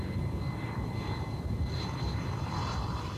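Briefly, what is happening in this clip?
F-15 Eagle's twin Pratt & Whitney F100 turbofans on a low approach with gear down.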